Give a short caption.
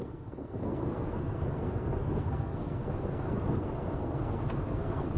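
Car driving along a gravel levee road.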